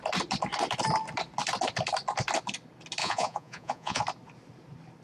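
Computer keyboard typing in quick runs of keystrokes, with a short pause about two and a half seconds in, then stopping about a second before the end except for one last click.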